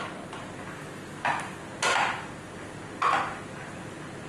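Metal kitchenware knocking and clattering against a baking tray, three sharp clanks at uneven spacing, as kunafa dough is pressed down firmly into it.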